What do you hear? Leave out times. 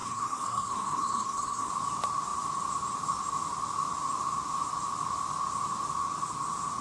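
Chorus of Brood XIX 13-year periodical cicadas: a steady, unbroken drone that does not rise or fall.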